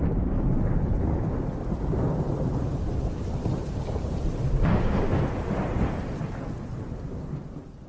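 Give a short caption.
Thunderstorm.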